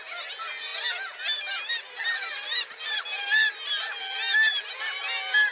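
A colony of black-legged kittiwakes calling, with many short rising-and-falling calls overlapping at once. Several louder calls come in the second half, from birds at the nest calling with bills wide open.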